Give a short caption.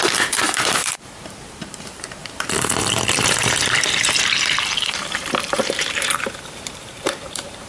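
Plastic MRE chocolate dairy shake pouch crinkling and rustling as it is handled and opened.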